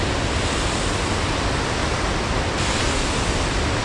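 Atlantic surf breaking on a sandy, rocky beach: a steady rushing wash of waves, with wind rumbling on the microphone.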